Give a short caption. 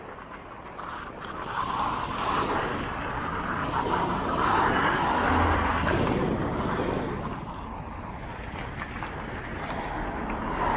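Road traffic: cars passing close by one after another, their tyre and engine noise swelling and fading.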